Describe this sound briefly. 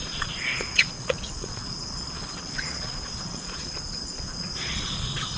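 Night-time jungle insects, a steady high-pitched chorus of several even tones. Now and then there are light clicks and taps of utensils on cups and a pot.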